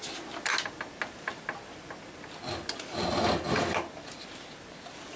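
Handling noise from the metal chassis of a Tektronix 485 oscilloscope being moved on a workbench: a sharp knock about half a second in, a few light ticks, then a scraping rub about two and a half to three and a half seconds in that ends in a click.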